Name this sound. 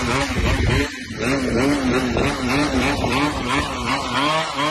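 scooter engine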